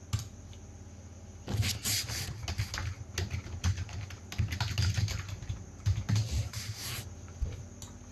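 Computer keyboard typing: a dense run of keystrokes lasting about five seconds, with a lone click about half a second in and a few scattered clicks near the end.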